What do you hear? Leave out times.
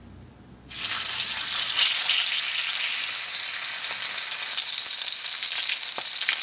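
Beef steak sizzling in hot oil in a frying pan.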